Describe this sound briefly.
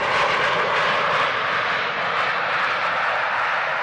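Dassault Falcon 2000 business jet's two turbofans on the landing roll, going into reverse thrust.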